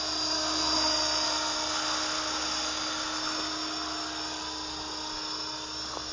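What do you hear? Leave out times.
Align T-Rex 500 electric radio-controlled helicopter in flight: a steady high whine from its motor and rotor blades, shifting in pitch and loudness as it moves about.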